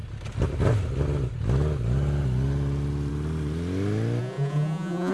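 Vehicle engine revving, with a few quick throttle blips, then a steady note that climbs smoothly in pitch from around the middle onward as it accelerates.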